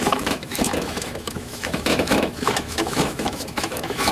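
Irregular clicks, knocks and rustling of hands pulling at plastic fuel lines and their connectors in an engine bay, close to the microphone.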